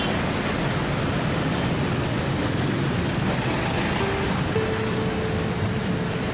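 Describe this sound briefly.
Steady road-traffic noise from a car driving in dense city traffic: engine hum and tyre rumble, with passing vehicles around.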